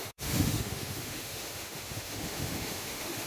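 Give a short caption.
Heavy storm rain pouring down, a steady rushing hiss.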